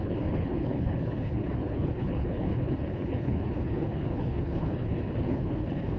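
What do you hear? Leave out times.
Steady, loud rush of airflow and engine noise inside the cockpit of a Boeing 777-300ER descending on approach with its flaps extended.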